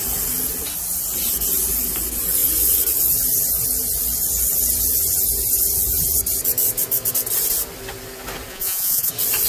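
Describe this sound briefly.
Graco airless paint spray gun hissing steadily as it atomizes paint onto a door, with a steady low hum underneath.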